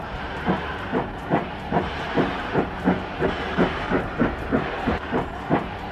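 Narrow gauge steam locomotive (Rio Grande K-28 Mikado No. 473) working slowly, its exhaust chuffing evenly at about two and a half beats a second over a steady hiss of steam.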